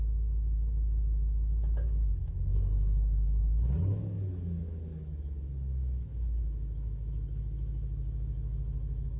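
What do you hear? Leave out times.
Car engine running with a steady deep exhaust rumble as the car pulls forward.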